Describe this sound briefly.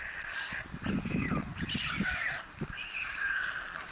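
White stork nestlings begging: a nearly continuous chorus of wavering, squealing calls from several chicks, with irregular low thumps and rumbles mixed in.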